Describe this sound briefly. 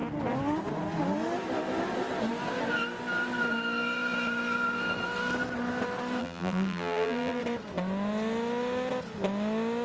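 Twin-cam Toyota Corolla AE86's engine revving up and down over and over as the car spins donuts, its rear tyres squealing on the wet tarmac.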